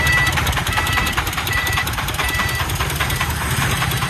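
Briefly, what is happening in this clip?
Công nông three-wheeled truck's 40-horsepower diesel engine chugging under load, revving up in several surges as the sand-laden truck manoeuvres. A reversing beeper sounds short, evenly spaced high beeps through most of it.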